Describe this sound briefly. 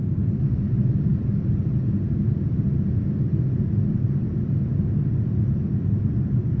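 Steady low rumble of engine and airflow noise inside the cabin of a Boeing 787-9, heard from a window seat while the airliner climbs away after takeoff.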